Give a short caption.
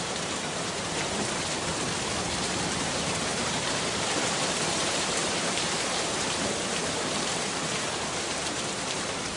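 Steady rain falling, an even hiss of raindrops without a break.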